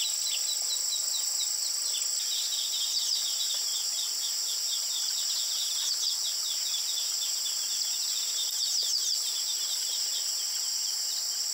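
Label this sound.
insects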